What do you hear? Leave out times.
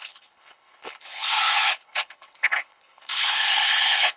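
A circular saw cutting through an OSB sheet in two long runs. After a short lull, a cordless drill drives screws into OSB in short bursts that start and stop.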